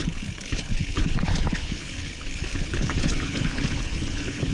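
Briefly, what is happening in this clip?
Mountain bike rolling over a rough trail: a continuous tyre rumble with many sharp knocks and rattles as it goes over bumps.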